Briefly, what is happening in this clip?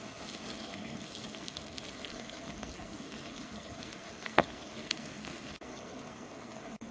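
A knife tapping a few times on a flat stone, over the steady rush of a shallow stream.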